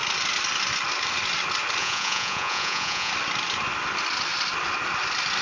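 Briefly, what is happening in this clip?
Electric scroll saw running steadily, its thin reciprocating blade cutting through a wooden plate as the piece is fed by hand.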